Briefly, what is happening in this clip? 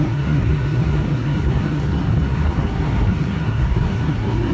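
Jet airliner cabin noise while taxiing after landing: the engines at taxi idle give a steady rumble with a constant low hum and a fainter higher tone, heard inside the cabin.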